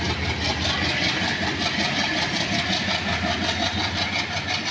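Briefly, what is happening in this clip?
Derated ALCO WDM-class diesel locomotive chugging heavily under load as it passes, its exhaust beating in a fast, steady rhythm, with loaded hopper wagons rolling behind.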